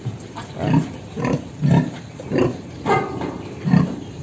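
Heavily pregnant sow in a farrowing crate, due to farrow, grunting: a run of short, low grunts, one or two a second.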